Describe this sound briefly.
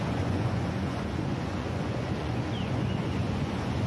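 Choppy sea water washing and splashing, with steady wind buffeting the microphone.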